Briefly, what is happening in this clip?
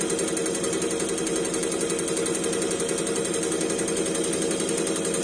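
Common-rail diesel injector test bench running, a steady mechanical hum with a fast, even rattle as the injector is fired on the bench to check it.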